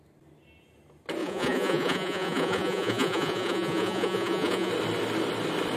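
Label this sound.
blender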